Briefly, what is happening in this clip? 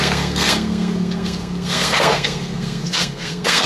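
Shovel blades scraping and chopping into sandy soil, about ten irregular strokes.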